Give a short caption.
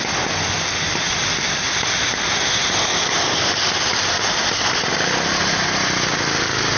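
Heavy rain pouring steadily onto the road and vegetation, with the hiss of traffic on the wet road swelling and fading as cars pass.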